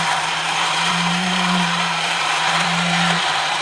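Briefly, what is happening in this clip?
Haynes model combustion engine kit running on its small electric motor, which turns the camshaft and drives the plastic pistons.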